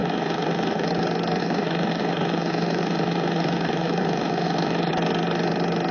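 Steady low hum over faint hiss, unchanging and with no distinct events.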